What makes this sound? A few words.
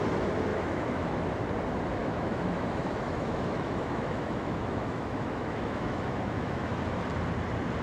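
road traffic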